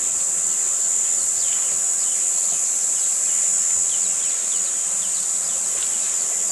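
Insects keeping up a steady, high-pitched trill, with faint scattered bird chirps over it.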